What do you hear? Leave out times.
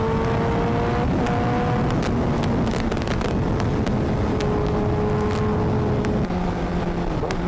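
Honda Fireblade's inline-four engine heard from the rider's position while cruising on the open road.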